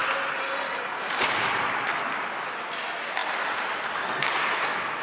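Ice hockey play in a rink: a steady scraping hiss of skates on the ice with about six sharp cracks from sticks, puck and boards.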